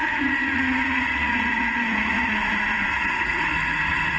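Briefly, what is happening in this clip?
Speedway sidecar outfit's engine running hard, heard from on board over a constant rush of noise. Its pitch wavers.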